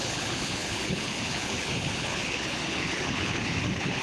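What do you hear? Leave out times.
Muddy floodwater pouring over a long concrete weir into churning foam below: a steady, continuous rush of falling water.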